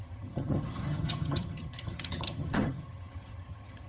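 Low scraping and bumping against a refrigerator as a ball stuck in the gap beside it is worked free, then one sharp knock a little under three seconds in.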